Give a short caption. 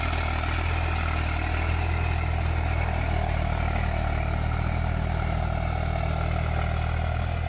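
Eicher tractor's diesel engine running steadily under load as it pulls a tillage implement through a wet, muddy field.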